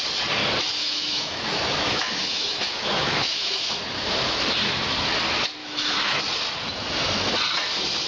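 Vertical form-fill-seal packaging machine running, a steady hiss with a repeating beat about once a second as it forms and seals film sachets.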